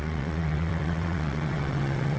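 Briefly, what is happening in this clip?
East Midlands Railway Class 222 Meridian diesel multiple units running, their underfloor diesel engines giving a steady low drone as a train moves along the platform.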